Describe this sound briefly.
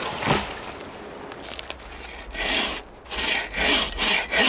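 Hand bow saw cutting firewood from a log, the blade rasping back and forth through the wood. Uneven strokes come first.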